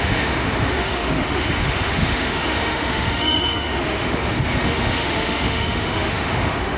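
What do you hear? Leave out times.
Freight train passing on steel wheels and rails, with thin high tones over the steady running noise. It slowly grows quieter.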